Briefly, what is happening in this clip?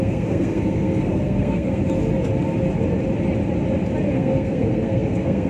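Steady cabin noise inside a jet airliner during its descent: the rush of the engines and airflow, with a constant hum running through it.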